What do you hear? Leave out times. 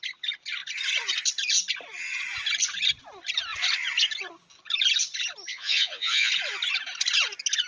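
A flock of budgerigars chattering and warbling, with many sharp chirps and squawks mixed in. It comes in bursts with brief pauses between them.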